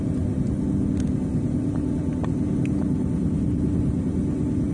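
Steady low drone of running rig machinery, with a few faint ticks over it.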